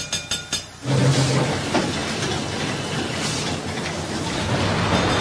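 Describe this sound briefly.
Reciprocating steam engine running.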